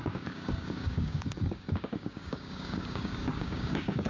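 Paintball markers firing in rapid, irregular volleys, with paintballs smacking into the inflatable air bunkers.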